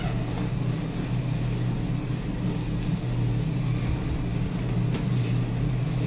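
Steady low electrical hum from running equipment, with a couple of faint clicks from keys pressed on the ultrasound console keyboard.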